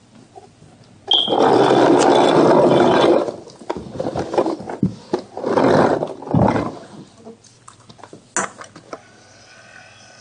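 Play with a toy garbage truck: a loud, rough rushing noise for about two seconds, then two shorter ones, and a sharp click near the end.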